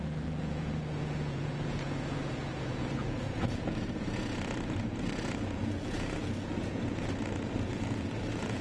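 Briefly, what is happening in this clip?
The engine of a small single-engine propeller airplane, heard from the cockpit, drones steadily at approach power.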